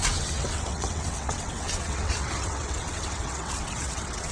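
Rain falling steadily, a soft patter with a few separate drop ticks.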